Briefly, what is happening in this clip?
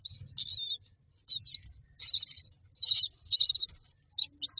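Common myna nestlings begging for food: short, high-pitched calls repeated in quick succession.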